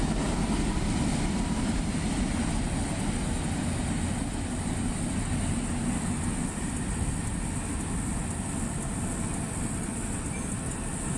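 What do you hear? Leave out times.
Empty grain train rolling past.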